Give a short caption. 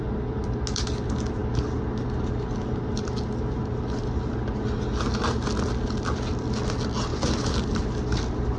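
Plastic wrapping being peeled and torn off a CD case.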